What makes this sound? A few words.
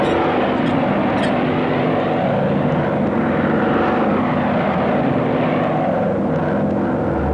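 aircraft engine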